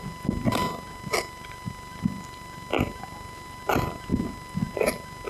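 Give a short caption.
A husky gnawing a rawhide-style bone.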